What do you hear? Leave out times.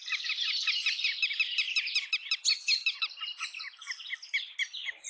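Red-wattled lapwing calling: fast runs of sharp, repeated high notes.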